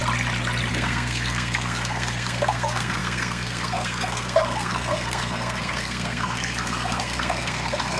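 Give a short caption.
Aquarium water steadily trickling and bubbling over a constant low hum from the tank's pump or filter.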